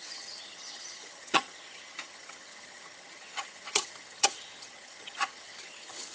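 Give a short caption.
Brick setting by hand: a handful of short sharp clicks and knocks.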